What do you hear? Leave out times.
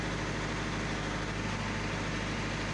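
Wood-Mizer LT70 Super Wide portable sawmill running steadily, its engine driving the band blade through yellow poplar boards being edged.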